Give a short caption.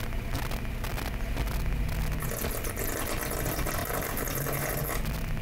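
A wine taster's slurp.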